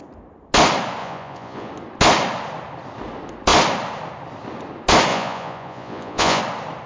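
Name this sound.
pistol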